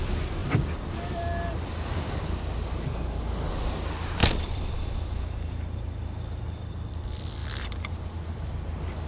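A heavy offshore spinning rod cast: a swish builds to a sharp crack about four and a half seconds in as the lure is thrown. A couple of light clicks follow near the end, over the steady low hum of the boat and wind.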